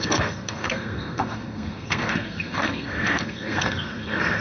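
Plastic-capped oil dipstick being fitted back into the oil filler of a Kentavr 1010DE walk-behind tractor's diesel engine: several sharp clicks in the first second, then soft scraping and rattling as it is seated.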